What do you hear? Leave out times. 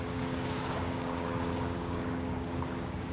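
A motorboat engine droning at one steady pitch out on the water, with wind rumbling on the microphone.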